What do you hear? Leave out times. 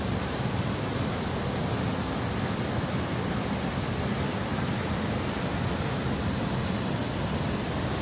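Steady rush of the Radovna river's whitewater pouring down a small waterfall and rapids.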